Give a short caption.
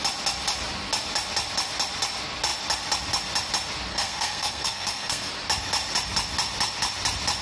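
Engine valve being hand-lapped into its seat in a cast-iron cylinder head, the lapping stick spun back and forth between the palms.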